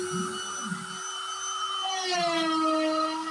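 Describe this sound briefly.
DIY CNC router's spindle whining steadily as it carves an MDF panel, with a low rumble of cutting underneath.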